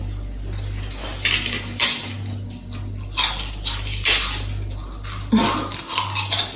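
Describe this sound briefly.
Close-up eating sounds: prawn crackers bitten and chewed, with irregular crisp crunches and mouth noises.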